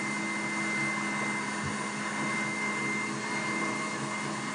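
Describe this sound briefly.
Stand mixer running steadily with its wire whisk, beating Italian meringue as it cools toward 30 °C to firm up: a constant motor hum with a high whine over it.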